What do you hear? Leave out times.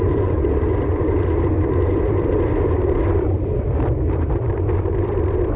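Wind rushing over a handlebar-mounted action camera's microphone on a road bike at speed, with tyre noise on the road, a steady loud rumble. A faint steady whine sits underneath.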